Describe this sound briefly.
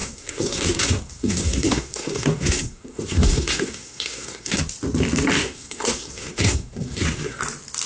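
Hands kneading and squishing a big lump of slime full of small beads and sequins, making dense, irregular squelching and crackling.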